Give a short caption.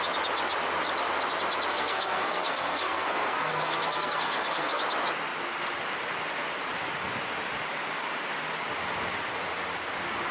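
Steady outdoor rush of wind through leaves, in several cut segments.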